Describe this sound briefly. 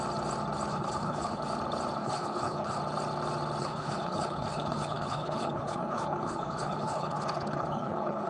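Lagun vertical milling machine running with an insert shell mill taking a light pass of about 20 thousandths across thin aluminum, over a steady machine hum.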